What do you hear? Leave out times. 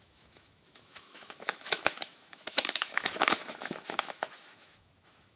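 Packaging being handled during unboxing: a cardboard box opened, a paper instruction leaflet unfolded and plastic wrapping taken off. Irregular bursts of rustling and crinkling with sharp clicks, with a few short pauses.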